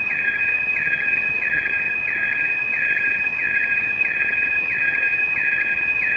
Schloßberg, Graz, Österreich - Car-alarm, clocktower and church-bells at 7 oclock
The internal condenser-mics of my fieldrecorder (H4N Pro) were used. The device stood on the stonewall around the clocktower on a small stand and pointed south-west.
It was a sunny morning, which was particularly silent at first, because of the corona-virus lockdown. All of a sudden the alarm of a car standing somewhere far away began to beep loudly, and the noise overlaid the whole area around the "Schlossberg" and "Hauptplatz". Shortly after the alarm had stopped the curch-bells of Graz began to ring at 7 o'clock in the morning, together with the bells of the clocktower immediately behind me. After the churches went quiet again, I stopped the recording.
Steiermark, Österreich